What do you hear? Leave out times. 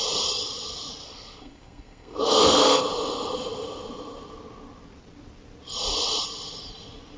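A woman's faint, slow breathing.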